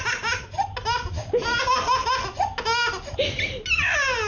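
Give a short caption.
A baby laughing hard, in rapid high-pitched bursts of belly laughter one after another.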